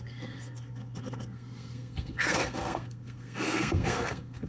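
Handling noise: two soft rubbing, rustling sounds, about two and a half and four seconds in, with a small click during the second, over a faint steady low hum.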